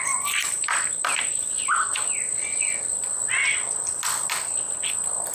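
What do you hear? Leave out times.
A steady high-pitched insect drone, with birds chirping at intervals. Sharp clicks and rustles come from a paper pamphlet's pages being turned over plastic wrapping.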